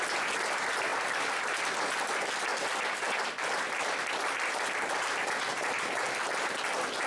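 Audience applauding: many hands clapping without a break, thinning slightly near the end.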